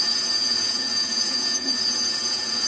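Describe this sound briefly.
Metal lathe running as a cutting tool trims the side of a spinning model-engine flywheel.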